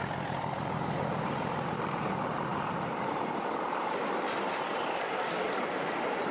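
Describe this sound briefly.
Diesel locomotive passing close by with a train of coaches.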